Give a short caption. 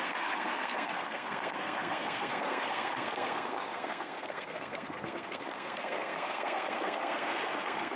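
Spasmodic Geyser splashing and churning in its crater.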